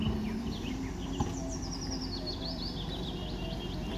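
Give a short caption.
Hyundai wheeled excavator's engine running steadily as it digs.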